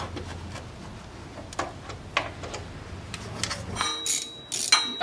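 Light ticks, then a quick run of sharp metal clinks and clatter from hand tools and engine hardware being handled during reassembly. There is a faint low hum that stops about three and a half seconds in.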